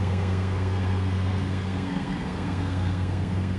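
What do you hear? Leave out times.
Crawler rice combine harvester's engine running close by: a steady low drone that eases off briefly a few times.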